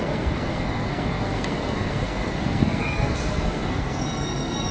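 Heathrow Express Class 332 electric multiple unit starting away from the platform: a steady rumble of the train and the station under its roof, with a high, steady whine that comes in about four seconds in.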